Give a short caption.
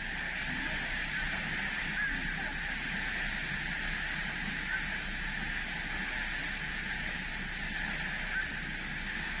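Steady rush of falling water from Pinaisara Falls.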